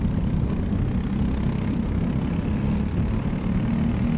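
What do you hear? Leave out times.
Briggs & Stratton LO206 kart engine, a single-cylinder four-stroke, running steadily under racing load.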